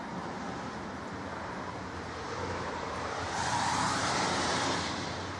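A vehicle passing on the wet road, its tyre hiss swelling a little over halfway through and fading again a second or so later, over a steady low background hiss.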